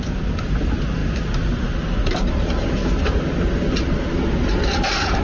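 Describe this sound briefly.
Trane TAM9 air handler's variable-speed blower running hard, a steady rush of air, working against over an inch of static pressure from an undersized 20x20 media filter. The pleated filter is handled and slid out of its cabinet.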